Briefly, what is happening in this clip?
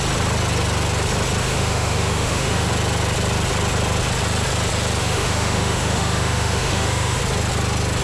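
Craftsman LT1000 lawn tractor's Briggs & Stratton V-twin engine running steadily and loudly just after being started, with no change in speed.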